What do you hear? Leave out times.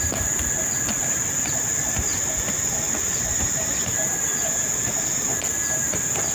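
Insects droning steadily at a high pitch.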